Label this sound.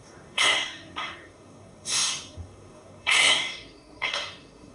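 barbell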